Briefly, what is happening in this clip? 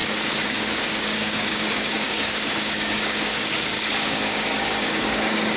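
Homemade impact rice huller running: the electric motor and belt-driven impeller give a steady hum under a continuous hiss of rice grains being thrown through the machine. The motor holds its speed under the load of the rice.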